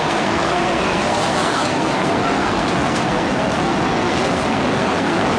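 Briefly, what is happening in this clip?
Breaking sea surf, a steady loud roar that overloads the microphone, with indistinct voices mixed in.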